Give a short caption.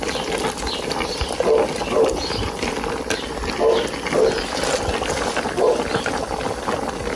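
A wooden spoon stirring crawfish and shrimp in a large aluminium pot, with irregular knocks, scrapes and clinks against the pot. The sauce simmers steadily underneath.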